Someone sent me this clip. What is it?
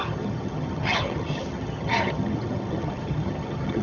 Soundscapes > Nature
08-18-25 Focus was on a heron at its nest. The heron is a very shy bird and I wanted to record it, but guess what – it stayed quietly on the nest and only once flew off to defecate (or however that would be correctly put in English), and that was the only time it vocalized. I recorded that too...
Haapsalu, Heron, Promenaadi